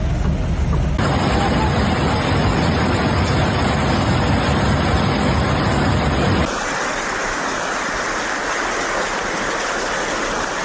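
Rushing muddy floodwater and heavy rain, with a deep rumble of wind or movement on the phone microphone. About six and a half seconds in, the rumble drops out and a steadier, thinner hiss of water carries on.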